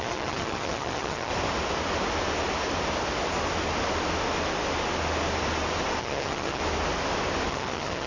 burg/wupper, mühlendamm: wehr - the city, the country & me: weir
weir of the formerly "kameralmühle", barking dog
the city, the country & me: july 24, 2012